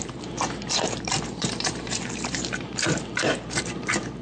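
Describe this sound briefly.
A spoon stirring shredded chicken, softened tortilla chips and gravy in a plastic mixing bowl: irregular wet squishes and sharp clicks of the spoon against the bowl.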